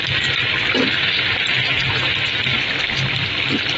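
Doughnuts deep-frying in hot oil: a steady sizzle with small crackles, and one sharp click about a second in.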